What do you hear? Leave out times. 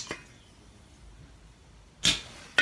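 Propane hissing in short spurts as a propane bottle with an adapter charges a gas blowback pistol's magazine.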